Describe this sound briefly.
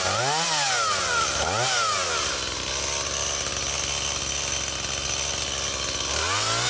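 Stihl MS 170 chainsaw's small two-stroke engine revved up and down again and again in short bursts as it cuts through brush.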